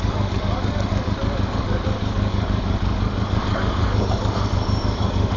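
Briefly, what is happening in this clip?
Benelli TRK 502X's 500 cc parallel-twin engine idling steadily in stopped traffic.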